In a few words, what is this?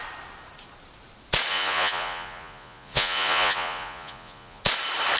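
revolver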